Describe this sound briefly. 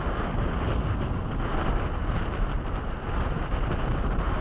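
Strong wind buffeting the microphone in gusts, with choppy bay water splashing and lapping around a wading angler.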